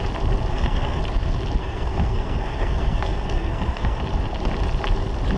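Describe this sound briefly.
Wind buffeting the microphone of a bicycle ridden fast over a dirt forest track, with a steady low rumble from the tyres and scattered small rattles from the bike over the rough surface.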